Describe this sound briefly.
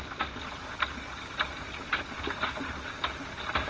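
Small boat moving across a lake, with water lapping and pattering against the hull in a rapid ticking.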